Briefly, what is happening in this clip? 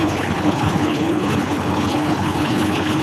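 Tractor diesel engine running steadily while driving a PTO-powered mini round baler as it picks up crop residue, the baler's machinery adding a constant hum.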